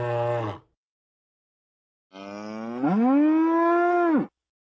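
Cow mooing twice. The first moo ends about half a second in; the second starts about two seconds in, rises in pitch partway through, holds, and cuts off about four seconds in.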